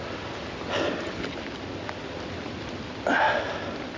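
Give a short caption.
Steady rush of running river water.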